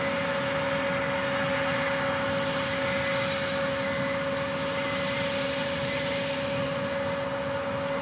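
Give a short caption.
John Deere 6150M tractor running steadily under load while pulling a three-point sprayer: an even engine drone with a steady high whine over it.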